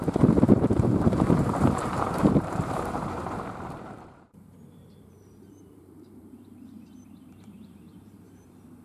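Wind buffeting the microphone over the tyre and road noise of a car driving on a gravel road, with scattered gravel ticks; it fades out about four seconds in. Then faint outdoor background with a few short, high bird chirps.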